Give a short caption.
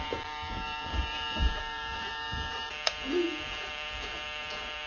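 Kiepe Diavel cordless hair clipper motor running with a steady, even buzz, its blade measured at about 9,050 RPM.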